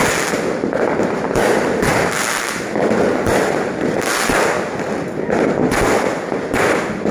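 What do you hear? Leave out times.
Many aerial fireworks going off at once, a dense, unbroken barrage of bangs from rising shells and their bursts overhead.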